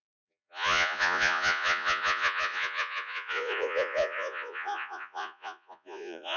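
Two men bursting into hearty laughter at a joke's punchline, starting about a second in after a brief silence and going on in quick, loud ha-ha pulses that ease off and drop in pitch toward the end.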